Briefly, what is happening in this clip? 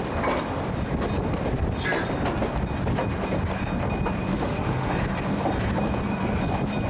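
Durango & Silverton narrow-gauge steam train running along the track, the steady rumble and clatter of the coaches' wheels on the rails, heard from an open coach window as the train rounds a curve.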